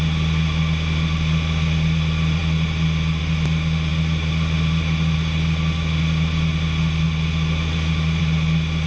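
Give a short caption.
Light training aircraft's engine and propeller running steadily in flight, heard from inside the cockpit as a loud, even drone.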